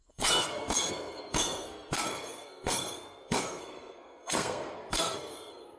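Eight pistol shots fired in four quick pairs, each followed by the ringing clang of a struck steel plate target that fades away before the next pair.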